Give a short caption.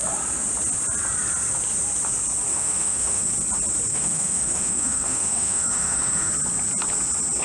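Cicadas shrilling in a steady high-pitched chorus.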